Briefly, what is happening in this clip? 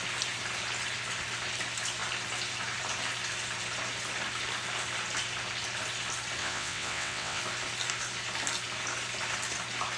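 Hot oil frying: a steady sizzle with fine scattered crackles.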